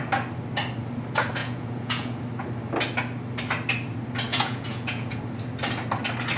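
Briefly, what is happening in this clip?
LG Mega Capacity clothes dryer running with a steady hum as its drum tumbles a load of stuffed animals, with frequent irregular clicks and knocks as the load falls and strikes the drum and door.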